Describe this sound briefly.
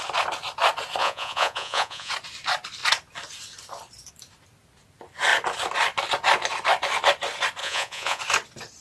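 Scissors cutting a sheet of paper into strips: rapid runs of snipping and rasping blade-on-paper strokes in three stretches, with short pauses between.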